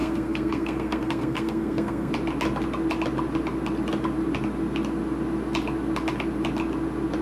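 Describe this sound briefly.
Typing on a custom LCK75 mechanical keyboard with lubed and filmed C3 Kiwi tactile switches, lubed C3 stabilizers and Drop MT3 keycaps: a steady stream of keystroke clacks.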